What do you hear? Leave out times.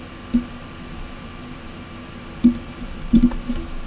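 Computer mouse clicking: about seven sharp single clicks, irregularly spaced, over a faint steady hum.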